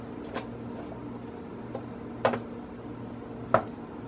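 A wooden spoon stirring diced vegetables on a metal baking sheet, giving a few sharp knocks and scrapes against the pan. The loudest come about halfway and near the end. A steady low hum runs underneath.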